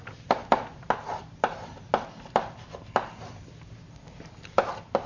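Chalk on a blackboard while an equation is written: a run of sharp, irregular taps and short scrapes, about two a second, with a pause of about a second and a half near the end.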